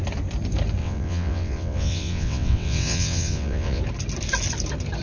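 Coffee beans rattling as they are tipped from a canister into a hand coffee grinder, in a few short bursts, over a steady low rumble.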